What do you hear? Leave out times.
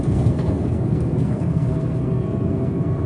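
Hino RK8 bus's six-cylinder diesel engine running with road noise, heard from the driver's seat.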